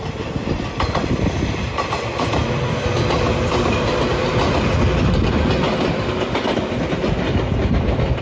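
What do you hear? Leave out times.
JR 115 series electric train passing close by.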